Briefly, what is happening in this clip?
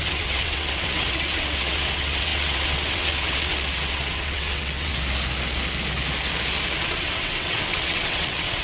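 Heavy rain hitting the windshield and roof of a 2006 Ford Freestar minivan, heard from inside the moving cabin over a steady low rumble of tyres and engine.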